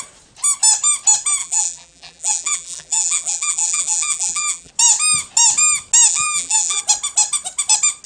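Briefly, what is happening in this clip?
Newborn Chihuahua puppy squeaking.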